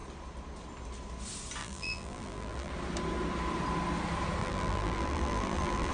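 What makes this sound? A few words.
traffic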